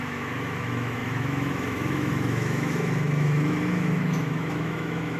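Metal lathe running with a motorcycle fork tube turning in its chuck: a steady motor and gear hum of wavering low tones that swells in the middle. Near the end one tone drops in pitch.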